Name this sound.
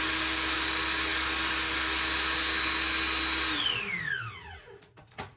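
food processor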